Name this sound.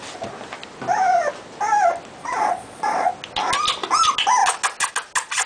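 puppy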